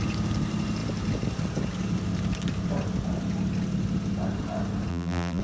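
BMW E36's engine idling with a steady low rumble.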